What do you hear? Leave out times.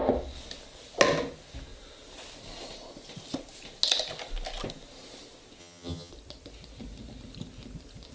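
Distilled white vinegar poured from a plastic bottle into glass mason jars packed with shredded cabbage, a low steady trickle, broken by several sharp clinks and knocks of glass and bottle.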